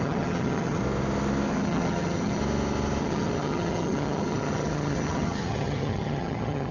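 Dodge Ram's Cummins turbo-diesel accelerating hard, heard from inside the cab. The engine note climbs steadily for about five seconds, then drops away suddenly as the throttle is lifted.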